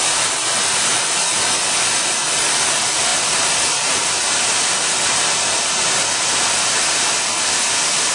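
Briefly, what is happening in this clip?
Friction stir welding of aluminium: a steady, loud hissing rush from the welding machine at work, its spinning tool travelling along the seam with a nozzle blowing at the tool.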